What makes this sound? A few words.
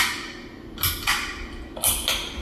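pull-chain switch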